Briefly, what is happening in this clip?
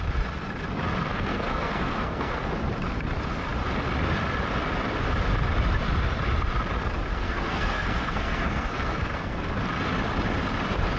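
Skis sliding and scraping over packed snow during a downhill run, with wind buffeting the microphone; the hiss swells and eases with each turn.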